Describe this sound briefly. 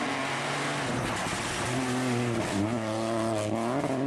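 Peugeot 208 Rally4 rally car's turbocharged three-cylinder engine driven flat out on a special stage, the revs climbing and dropping again and again through gear changes and braking for corners.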